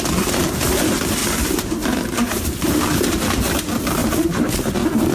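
Inflated latex balloons squeaking and rubbing against each other as they are twisted and tied together into a cluster, in a continuous run of short uneven squeaks.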